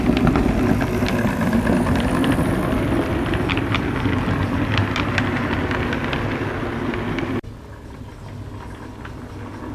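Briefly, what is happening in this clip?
Model railway train running along the track: a steady rumble of motor and wheels with frequent light clicks.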